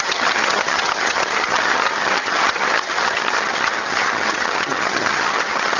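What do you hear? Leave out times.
Audience applauding loudly.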